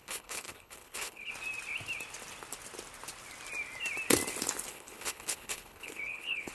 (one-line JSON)
{"title": "Le Fau, France - A long night of snowfall, sleet and hail", "date": "2017-05-01 06:10:00", "description": "During a long night and an early morning, a shower of snow falls on a small hamlet named Le Fau, in the Cantal mountains. We have to wait very long time before continuing the hike. Recorded at the end of the night, near the cheese factory of Jacques Lesmarie.", "latitude": "45.10", "longitude": "2.60", "altitude": "958", "timezone": "Europe/Paris"}